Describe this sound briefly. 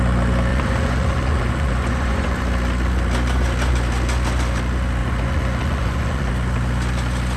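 Heavy diesel engines running steadily, a dump truck's and a small crawler bulldozer's, as the truck raises its bed and tips a load of dirt.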